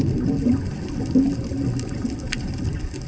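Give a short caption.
Scuba diver breathing through a regulator underwater: a short hiss on each inhale.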